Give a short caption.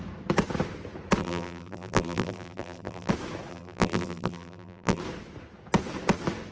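A 200-shot, 500-gram consumer firework cake firing.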